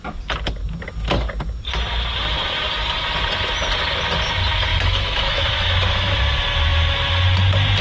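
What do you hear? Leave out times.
Metal knocks and clinks from a fork spring compressor being fitted to a motorcycle fork leg held in a vice.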